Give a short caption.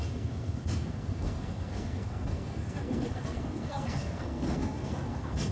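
Peak Tram funicular car running downhill, heard from inside the car: a steady low rumble of wheels on rail with frequent, irregular sharp clacks.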